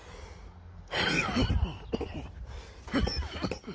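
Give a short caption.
A man coughing and clearing his throat in four or five short bouts, over a low steady rumble.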